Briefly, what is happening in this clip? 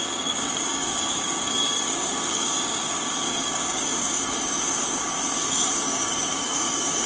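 Miniature rate gyro from a Tornado pitch/yaw rate gyro unit, its 400 Hz AC motor running. It makes a steady high whine of several tones over a hiss, one tone wavering slightly.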